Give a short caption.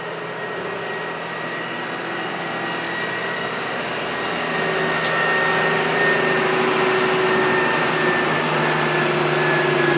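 Truck-mounted crane's engine running under load during a lift, held at raised revs that slowly sag.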